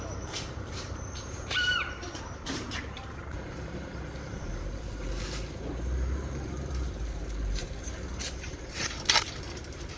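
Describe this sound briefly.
Roadside street ambience: scattered knocks and scrapes from footsteps and a woven bamboo basket being handled.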